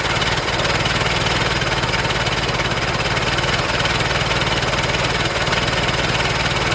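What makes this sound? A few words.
car engine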